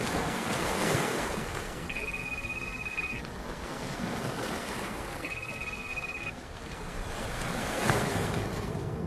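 Waves washing against a small sailboat with wind on the water, a steady hiss that swells about a second in and again near the end. A high steady beep, about a second long, sounds twice a few seconds apart over the water.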